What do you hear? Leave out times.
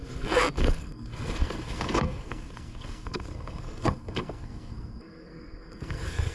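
Scattered scrapes, clicks and rustles of gear being handled on a fishing kayak.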